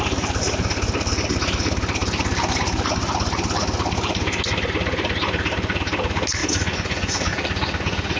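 Small old tractor's engine running steadily with a rapid, even low pulse, and a couple of light clicks about halfway through.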